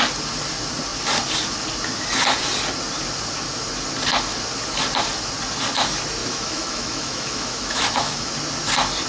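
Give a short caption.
Kitchen knife slicing raw Charlotte potatoes thinly on a plastic chopping board.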